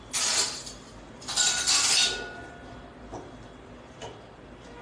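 Metal ice cream scoop being handled on a granite countertop: two scraping, clattering bursts, the second with a short metallic ring, then a couple of light ticks.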